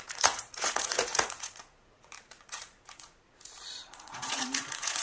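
Cardboard advent-calendar door being pressed and popped open by hand, a quick run of sharp clicks and crackles, then a small plastic bag of Lego pieces crinkling near the end.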